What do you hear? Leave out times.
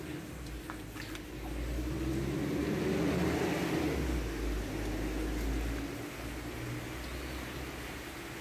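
Road traffic going by: vehicles swell up and fade away several times.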